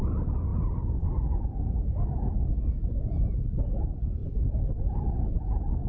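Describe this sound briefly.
Strong wind buffeting the microphone in a steady, loud rumble.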